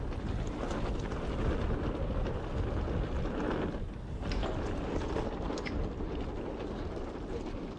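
Wind buffeting the camera microphone and tyres rumbling over a dirt trail as a mountain bike is ridden downhill, with rattling clicks from the bike over rough ground. The noise briefly eases about four seconds in.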